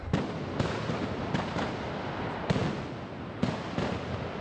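Black-powder arquebus shots from a Moors and Christians mock siege: about six sharp bangs at uneven intervals, each with a short ring of echo, over a continuous noisy background.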